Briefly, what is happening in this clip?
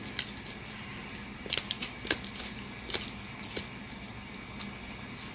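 Italian Greyhound gnawing a hand-held bully stick: irregular clicks and crunches of teeth on the chew.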